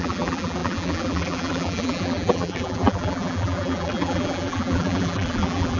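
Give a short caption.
Bamboo train riding along the rails: its small petrol engine runs steadily under a rush of wind noise, with occasional sharp clacks from the wheels on the track.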